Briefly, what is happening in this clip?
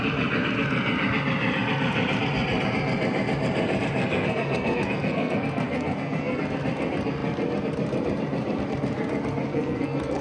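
Three-rail model train running past: a steady whirring rumble of motor and wheels on the track, with a fast even clatter.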